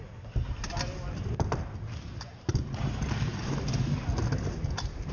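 Kick scooter wheels rolling over skatepark ramps: a low rumble, heaviest in the middle and later part, broken by several sharp knocks as the wheels and deck hit ramp edges and transitions.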